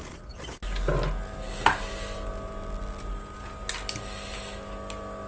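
Electric sewing machine's motor humming steadily from about a second in, with two sharp clicks and brief rustles as the fabric and thread are handled.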